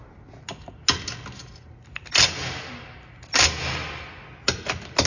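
Compact Milwaukee cordless impact driver hammering in several short bursts, each a quick tap of the trigger, snugging 10 mm skid plate bolts to only about 7 newton metres.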